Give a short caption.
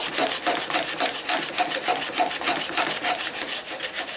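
A shop-built long-based hand router plane scraping its cutter over wood in quick short strokes, shaving out a shallow recess. The strokes come in runs broken by a few short pauses.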